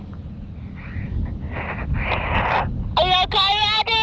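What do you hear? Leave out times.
A young child's high voice through a handheld walkie-talkie's small speaker, thin and tinny.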